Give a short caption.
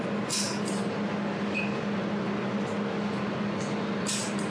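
200W desktop jewelry laser welder running with a steady hum, its cooling running, while it fires at the metal part held in its chamber.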